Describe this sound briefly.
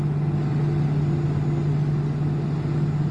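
Cabin noise of a Boeing 737-300 over the wing while it moves slowly along the runway: a steady hum of its CFM56-3 engines and cabin air.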